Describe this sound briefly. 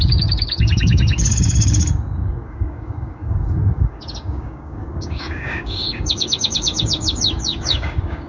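Goldfinch mule (goldfinch × canary hybrid) singing in phrases of fast, high trills and twitters mixed with canary-like notes, with short pauses between them, over a low rumble.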